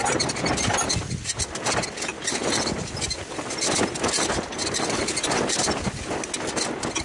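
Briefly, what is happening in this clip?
A spanner working on the bolts of a tractor's steering column casting as they are tightened down: a run of irregular metallic clicks and clinks.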